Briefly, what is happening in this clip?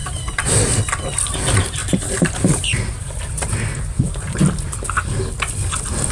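Sow and piglets.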